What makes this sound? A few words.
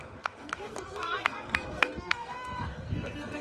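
softball bat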